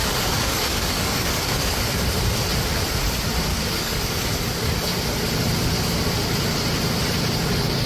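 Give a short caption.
Steady heavy typhoon rain falling on trees and foliage: an even hiss with an uneven low rumble beneath it.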